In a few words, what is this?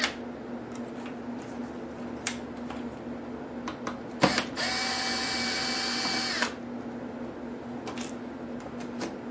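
cordless drill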